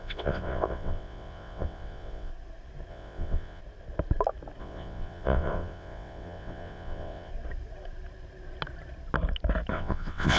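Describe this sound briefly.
Underwater sound through a submerged camera: a constant low rumble of moving water.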